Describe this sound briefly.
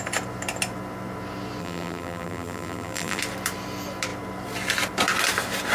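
Light clicks and taps of a small metal measuring spoon against a glass spice jar as spice is scooped out, in scattered groups.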